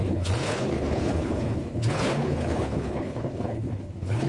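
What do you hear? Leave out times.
Batmobile replica revving several times, its low drone sweeping up and down in pitch.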